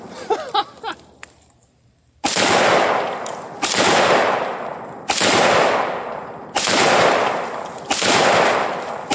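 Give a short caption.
AK-47 rifle firing 7.62x39 rounds in single aimed shots.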